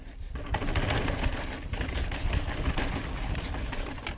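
Mountain bike rattling and rushing as it rolls fast over a rough trail, a dense clatter of small knocks that builds up in the first half second.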